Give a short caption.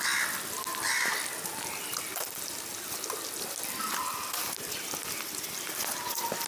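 Irregular footsteps and scuffs of a person and a German Shepherd puppy walking on a paved lane.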